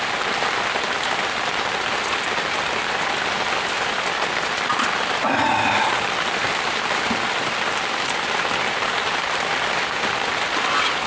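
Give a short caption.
Steady rain falling.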